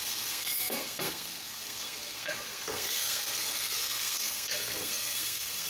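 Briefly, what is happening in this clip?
Tomato purée frying with onions in hot oil, a steady sizzle, while a spoon stirs it, giving irregular knocks and scrapes against the metal pot.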